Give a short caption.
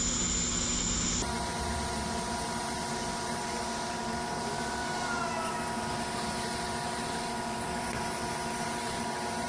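Hot air rework station blowing a steady hiss over the board to desolder a shorted transistor.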